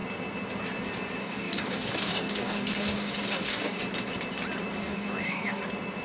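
A steady low mechanical hum with a hiss over it, a spell of faint clicks and scratches a couple of seconds in, and a short rising-and-falling whistle-like tone near the end.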